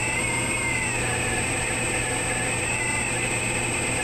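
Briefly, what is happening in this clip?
Radio-controlled scale Komatsu PC400LC excavator running, a steady machine whine as the arm moves.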